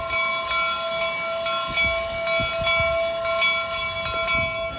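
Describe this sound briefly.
Replica 1869 steam locomotives letting off steam: a steady hiss with several high, ringing tones held throughout.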